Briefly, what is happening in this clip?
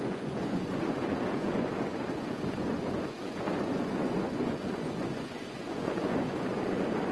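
The NS 20 'Kameel' railcar running as it approaches, mixed with wind buffeting the microphone in swells.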